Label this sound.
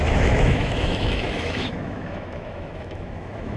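longboard slide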